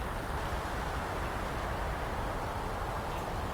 楓香林, Jinsha Township - Forest and Wind
Forest and Wind, Chicken sounds
Zoom H2n MS+XY